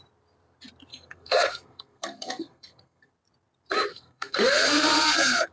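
Cordless power screwdriver running for about a second near the end, spinning up and back down as it drives out a screw from a microwave oven's control panel. Before it, a few light clicks and rattles of the screw and panel being handled.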